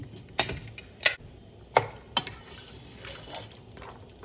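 Pressure cooker lid clinking and knocking against the pot as it is worked off and lifted, then a spatula knocking and scraping while stirring the cooked mutton inside: several sharp knocks, the loudest in the first two seconds.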